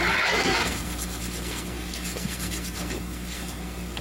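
A brief rustle in the first second, then a faint, soft rubbing of hands worked together for hand hygiene.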